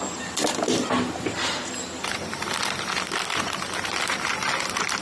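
Plastic popcorn packet crinkling as a cloth is pulled up out of it: a few sharp crackles within the first second or so, then dense rustling through the second half.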